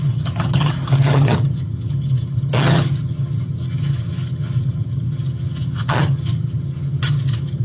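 Self-adherent elastic bandage (Coban) being pulled off its roll and wrapped around a foot, giving several short crackling tearing peels, the strongest about three and six seconds in, over a steady low hum.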